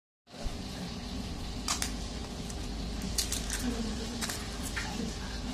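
Silent for about half a second, then hands handling and tapping eggs to crack them: a series of sharp clicks and taps of eggshell over a steady low room hum.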